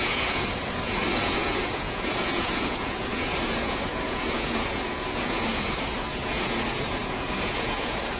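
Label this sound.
hiss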